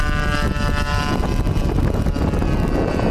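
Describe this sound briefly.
The 30cc DLE two-stroke petrol engine of a quarter-scale Cessna 182 radio-controlled model plane running.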